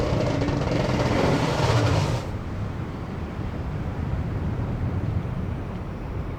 sassnitz: fischereihafen - the city, the country & me: fishing harbour
ship rubbing against a fender (in this case a truck tyre)
the city, the country & me: october 5, 2010